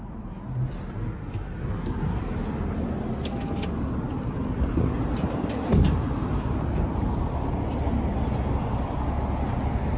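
Steady low rumble of a car, with a few light clicks about three and a half seconds in and a single loud thud about five and a half seconds in.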